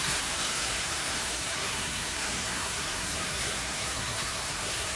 Pretorialaan, Rotterdam, Netherlands - Markt Afrikaanderplein
Wednesday´s market. Recorded with binaural Soundman mics